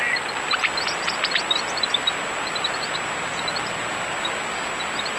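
Small bird giving sharp, high chip notes in a quick flurry about half a second in, then scattered short, high tinkling notes. These are heard over a steady faint hiss, after a brief dropout to silence near the start.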